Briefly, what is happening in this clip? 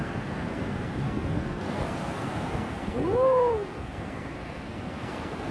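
Surf breaking and washing up the sand at the shoreline, with wind on the microphone.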